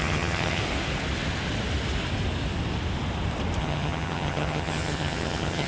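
Steady rushing of wind on the microphone mixed with small waves washing onto the sandy shoreline.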